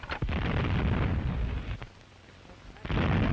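Anti-aircraft guns firing: a few sharp cracks, then two heavy rumbling blasts, the first about half a second in and the second about two seconds later.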